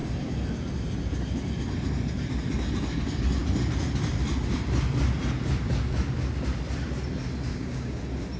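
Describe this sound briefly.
Double-stack container cars of a BNSF freight train rolling past close by: a loud, steady noise of steel wheels on the rails, with faint regular clicking over the rail joints.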